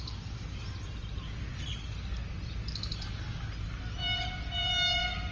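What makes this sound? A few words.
train horn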